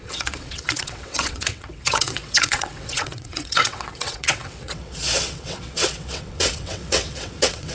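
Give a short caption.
Slime being poured, pressed and kneaded by hand, with dense, irregular crackling and popping and a few short pauses.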